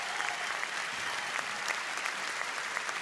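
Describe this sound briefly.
Large theatre audience applauding a curtain call: dense, steady clapping with no break.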